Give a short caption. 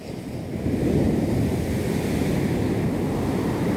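Indian Ocean surf.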